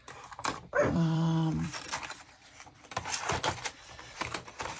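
A dog gives one steady, low whine about a second long, starting about a second in. It is followed by a run of light clicks and rattles as colored pencils are handled in their metal tin.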